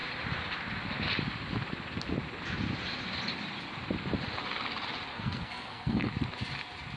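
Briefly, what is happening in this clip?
Wind rushing on a phone microphone outdoors: a steady hiss with scattered low thumps and gusts.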